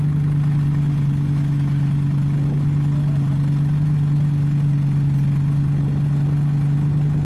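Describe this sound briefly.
A vehicle engine idling steadily at an even pitch.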